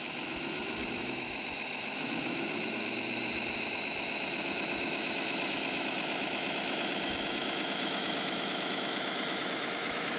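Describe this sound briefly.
RC scale truck running over rough ground: a steady engine-like drone with a high drivetrain whine, growing steadily louder as it nears.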